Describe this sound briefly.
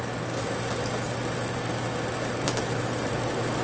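Outdoor evening ambience.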